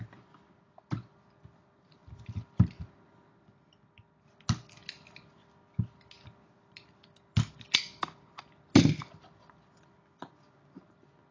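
Cardboard trading-card boxes being handled and opened with gloved hands: scattered taps, knocks and scrapes of cardboard, with a few sharper knocks in the second half.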